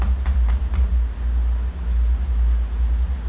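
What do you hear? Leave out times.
Steady low rumble and hum of a large aquarium's water pump and aeration.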